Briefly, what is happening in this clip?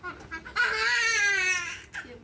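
A young child cries out.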